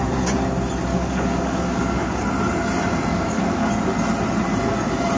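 Steam traction engine running as it drives past, its exhaust chuffing in a steady rhythm.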